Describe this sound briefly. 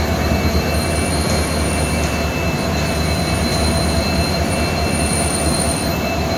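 Steady low rumble of a train at a railway station, with thin steady high tones running over it.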